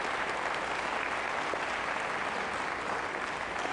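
Audience applauding steadily, tapering off slightly near the end.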